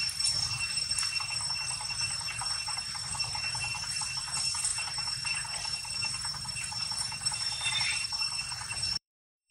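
Outdoor ambience: a steady high-pitched drone, with light rustling and crackling of dry leaves as baby macaques move over stones and leaf litter. The sound cuts out for a moment near the end.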